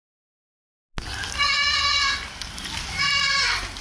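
A goat bleating twice, two high cries about a second and a half apart, over a low background rumble; the sound cuts in from silence about a second in.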